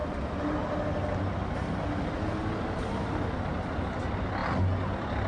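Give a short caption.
Heavy truck diesel engines running in a slow queue, the Scania R-series tractor unit nearest and loudest as it pulls up. Steady low rumble.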